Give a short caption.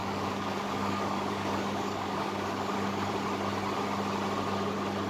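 A machine running steadily at a constant speed: an even, loud drone with a low hum that does not change.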